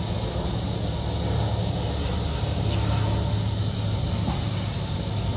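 Jazzy 1103 Ultra power-wheelchair drive motor running steadily on direct battery power, spinning its wheel with an even low hum. This is its test run after rust was cleaned out from between the rotor and stator.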